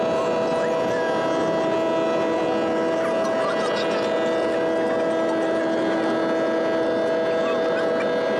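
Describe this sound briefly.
Jet airliner engines heard from inside the cabin during the climb after takeoff: a loud, steady rush with several droning tones held at an even pitch.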